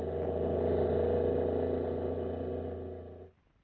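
Car driving past, its engine sound swelling to its loudest about a second in, then fading and cutting off abruptly near the end.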